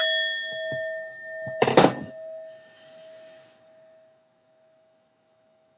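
A struck bell-like metal tone rings out and decays slowly, its lowest note lingering longest. A brief loud clatter comes about two seconds in.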